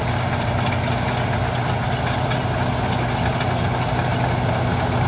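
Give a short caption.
Shantui SD22 crawler bulldozer's diesel engine running steadily under load as the dozer pushes loose dirt. The sound grows gradually louder as the machine comes closer.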